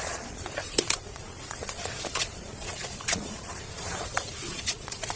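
Hands squeezing and kneading wet cement slurry: irregular wet squelches and sharp splats over a soft hiss of moving slurry.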